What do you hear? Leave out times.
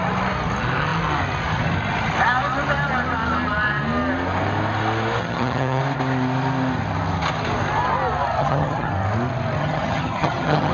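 Several front-wheel-drive demolition derby cars' engines revving up and down over one another as they manoeuvre and ram.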